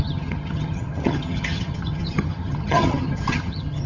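Tennis balls struck by rackets and bouncing on a hard court during a rally: four sharp pops about a second apart, the loudest about three seconds in.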